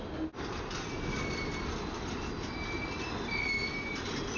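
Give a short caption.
Empty coal hopper wagons rolling slowly past, wheels clicking and clattering on the track.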